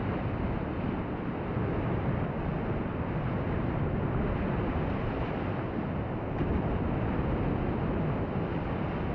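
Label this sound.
river rapids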